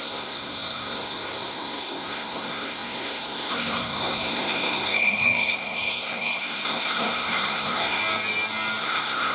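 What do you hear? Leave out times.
Angle grinder with a twisted-knot wire cup brush running against a metal engine oil sump, scrubbing off the old paint with a steady high whine.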